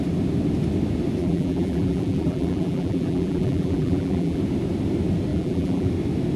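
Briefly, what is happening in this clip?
Steady low roar of an Airbus A321's engines and airflow, heard from inside the passenger cabin as the jet climbs out after takeoff.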